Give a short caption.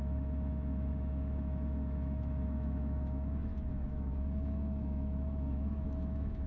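Bobcat E42 mini excavator's diesel engine running steadily while it works the boom and bucket, a loud low drone with a steady whine above it that wavers slightly now and then.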